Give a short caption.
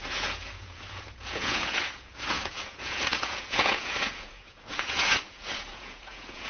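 Plastic bubble wrap crinkling and rustling as it is pulled and pushed aside by hand, in a series of irregular bursts.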